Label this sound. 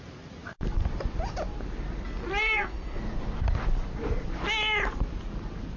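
cat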